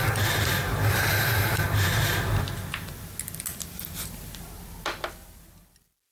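A dense, noisy rumble with a hiss over it fades out about two and a half seconds in. A few sharp, separate scrapes of a metal fork on a glossy photographic print follow, the sharpest about five seconds in. The sound then cuts to dead silence near the end.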